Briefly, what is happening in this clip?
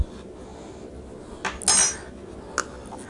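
Kitchen utensils clattering.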